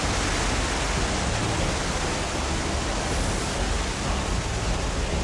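Steady rush of flowing water in an underground stone tunnel, a continuous loud hiss with a deeper rumble that comes in about half a second in.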